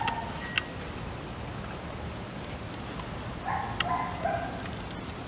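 A young chocolate Labrador retriever whining in two short bursts, high-pitched and steady in tone, once near the start and again about three and a half seconds in, with a few sharp clicks among them and steady background noise.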